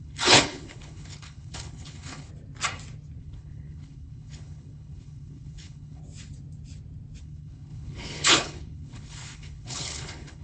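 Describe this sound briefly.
Elastic adhesive tape (Elastoplast) peeled off the roll in short ripping pulls as it is wrapped around the lower leg, several times.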